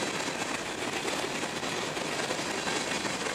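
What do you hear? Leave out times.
Empty covered hopper cars of a freight train rolling past, their steel wheels and car bodies clattering steadily on the rails.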